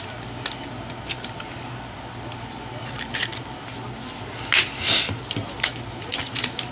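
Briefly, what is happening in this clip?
Trading card packs and cards being handled: scattered crinkles and sharp clicks.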